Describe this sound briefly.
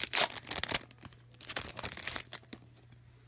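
Foil trading card pack being torn open and its wrapper crinkled.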